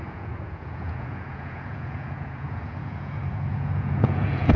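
Jet airliner engines rumbling as the plane climbs out toward overhead, the noise building steadily louder. Two sharp clicks near the end.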